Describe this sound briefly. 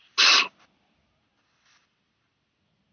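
A woman crying: short breathy sobs and sniffs in quick clusters.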